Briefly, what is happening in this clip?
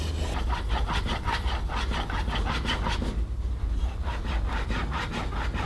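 Steel plane iron of a Stanley Bedrock No. 608 scraping back and forth on a sharpening stone in quick, even strokes, as the blade is honed and its back flattened.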